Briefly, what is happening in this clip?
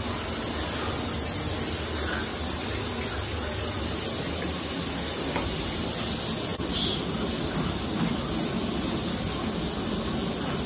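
Shower running: a steady, even rush of water spray, with a few faint soft taps over it.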